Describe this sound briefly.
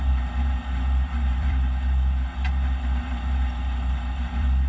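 Ford FE big-block V8 in a 1968 Ford Falcon drag car idling loud and steady, heard from inside the car's cabin.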